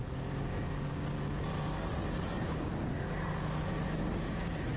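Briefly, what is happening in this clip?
Snowmobile engine running steadily while being ridden through snow, heard from the rider's seat.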